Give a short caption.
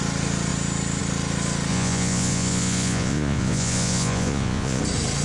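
Pressure washer running with a steady hum, driving a foam cannon that hisses as it sprays degreaser foam onto a car's underside.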